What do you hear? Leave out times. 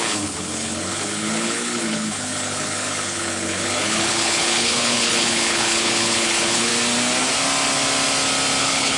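MGB B-series four-cylinder engine with a crossflow head, running on an engine dynamometer.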